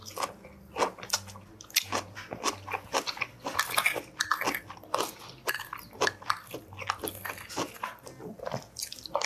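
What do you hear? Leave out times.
A person chewing and crunching crisp green vegetables dipped in sauce, close to the microphone, with irregular crackly bites and wet mouth sounds.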